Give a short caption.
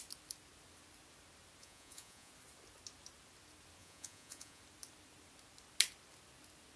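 Plastic Lego bricks clicking as pieces are handled and pressed together: scattered sharp clicks.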